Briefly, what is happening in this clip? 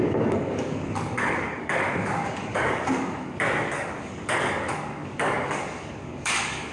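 Table tennis ball impacts.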